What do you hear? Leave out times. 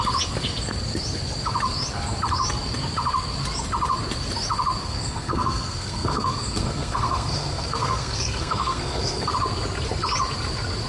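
Birds and insects.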